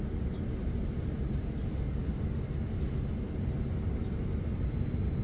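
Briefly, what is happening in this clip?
Steady low rumble and hum of an LG Multi V outdoor unit running while its first inverter compressor tries to start and draws 68 amps, a sign that the compressor is locked up.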